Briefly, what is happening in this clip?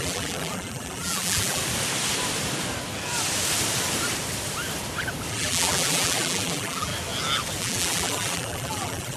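Small waves breaking and washing up a sandy beach.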